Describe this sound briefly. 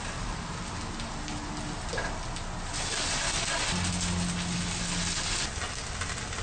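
Slices of French toast sizzling in butter and oil in a nonstick frying pan, a steady hiss.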